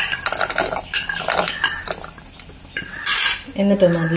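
Wooden spatula stirring thick masala in a pan: scrapes and knocks against the pan, with a louder scrape about three seconds in.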